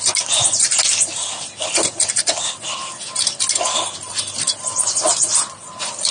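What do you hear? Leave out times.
Hand-held sheep blade shears snipping through a sheep's wool fleece, a long irregular run of short, crisp snips.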